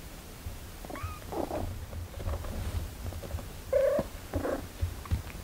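British Shorthair cats purring softly with a steady low pulse, with a faint high squeak about a second in and a short mew about four seconds in.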